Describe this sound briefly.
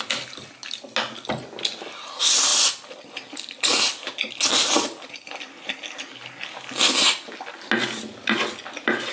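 Eating sounds: jjajang ramyeon noodles slurped and chewed, with chopsticks and a spoon clicking and scraping on a ceramic plate. Several louder slurps stand out among the many small clicks.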